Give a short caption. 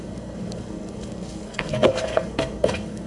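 Kitchen room tone with a low steady hum.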